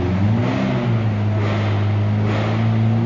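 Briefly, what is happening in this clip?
Lamborghini Aventador LP700-4's V12 engine through an Fi Exhaust valved catback with quad tips.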